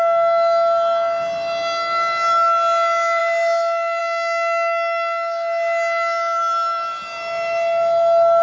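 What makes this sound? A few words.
siren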